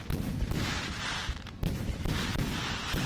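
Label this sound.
fireworks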